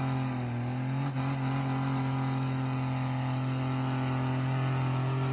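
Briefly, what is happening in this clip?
Diesel engine of a modified four-wheel-drive pulling tractor working under full load while it drags the weight sled.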